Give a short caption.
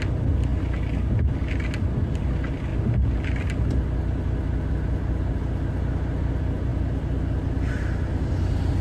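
Truck engine rumbling low and steady, heard from inside the cab while the truck slows and stands in traffic.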